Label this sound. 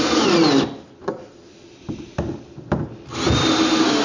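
cordless drill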